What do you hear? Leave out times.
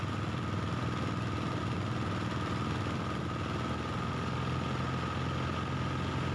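Engine-driven rice thresher running steadily while sheaves of rice are fed into its drum: a small engine's even running with a steady high-pitched whine over it.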